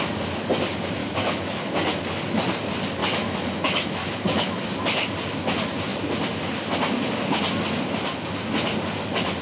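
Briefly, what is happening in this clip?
Passenger train running at speed, heard from a coach window: a steady rumble and rush of noise, with the wheels clacking sharply and unevenly over the rails.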